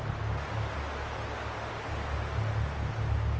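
Outdoor beach ambience: wind rumbling and buffeting on the microphone over a steady hiss of sea and breeze.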